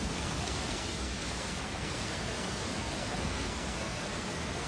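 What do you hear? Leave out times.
Waterfall and river rapids rushing in a steady, unbroken roar of white water.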